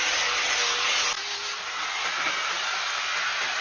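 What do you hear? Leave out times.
Small electric angle grinder with a sanding disc running against kemuning wood: a steady motor whine under a harsh hiss of abrasion.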